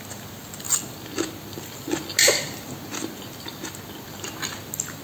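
A person chewing a mouthful of raw arugula salad: faint, irregular crunches and mouth clicks, with one sharper, louder click about two seconds in.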